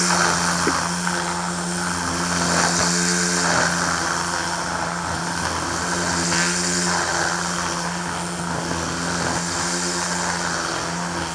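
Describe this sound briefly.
Ryobi 40V battery string trimmer running at a steady speed, its spinning line cutting through thick, tall centipede grass.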